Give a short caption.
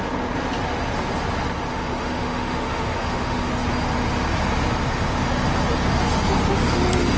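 Steady low rumble and engine hum heard from inside a moving road vehicle, with traffic noise around it and indistinct voices now and then.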